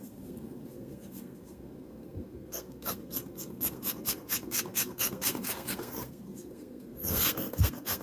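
Pegwood stick twisted and rubbed in the jewel holes of a Rolex calibre 3035 watch movement, to pick out old dried oil: short scratchy strokes about four a second, with a louder scrape and a low knock about seven seconds in.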